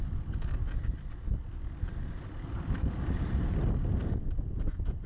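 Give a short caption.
Bicycle squeaking in short repeated bursts as it is ridden, the squeak coming from the saddle, over a steady low rumble of wind and road.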